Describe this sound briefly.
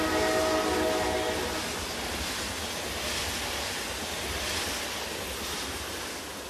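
A train horn sounding as a train rushes past.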